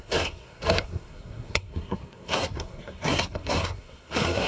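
Stiff compound miter saw turntable being forced round by its lock handle, scraping and grinding in short strokes, with a sharp click under two seconds in. The owner believes something is jammed under the turntable.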